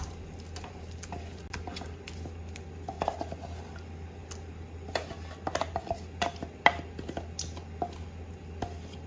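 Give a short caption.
Wooden spoon scraping thick spice paste and knocking against a steel bowl.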